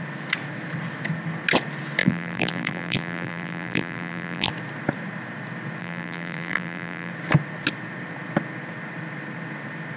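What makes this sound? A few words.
computer mouse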